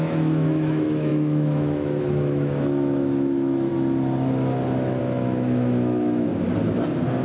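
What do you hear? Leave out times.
Suzuki B-King's 1340 cc inline-four running hard on a dynamometer.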